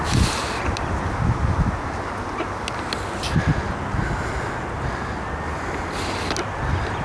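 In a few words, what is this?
ambient noise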